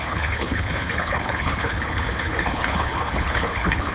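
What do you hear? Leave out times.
Water from a small garden-pond waterfall running steadily down the rocks into the pond.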